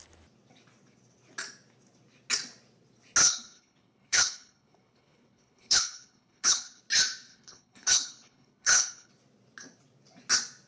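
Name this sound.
dog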